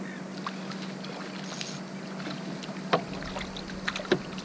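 A hooked fish splashing at the surface as it is reeled to a boat's side, with a few sharp, light knocks over a low steady hum.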